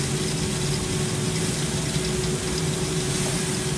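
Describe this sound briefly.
Giesen W15 coffee roaster's cooling tray running: a steady hum with a rushing air noise as the cooling fan draws air through the perforated tray and the stirring arms sweep the roasted beans out into the bin.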